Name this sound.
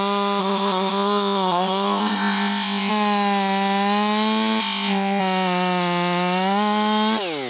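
chainsaw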